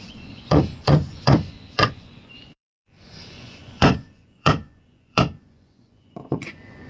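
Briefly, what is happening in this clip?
Hammer driving a nail through sheath fabric into a wooden board.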